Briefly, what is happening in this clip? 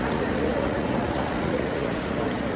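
Steady background din of a busy restaurant dining room, with indistinct voices in the mix.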